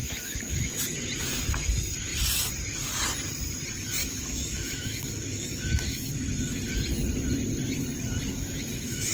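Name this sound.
ambient noise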